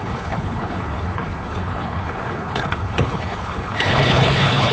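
Cordless drill starting about three and a half seconds in and running steadily with a thin constant whine, driving a bolt into a threaded rivnut insert.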